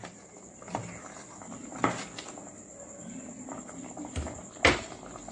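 Thick cornflour gravy simmering in a wok, with a few scattered pops from bursting bubbles; the sharpest comes about four and a half seconds in.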